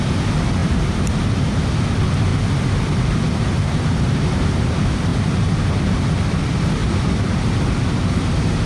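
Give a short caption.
Steady, unbroken rushing of a fast-flowing river over rapids, heaviest in the low range.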